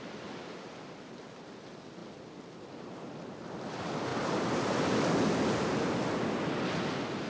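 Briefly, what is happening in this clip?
Heavy sea surf: waves breaking and washing in.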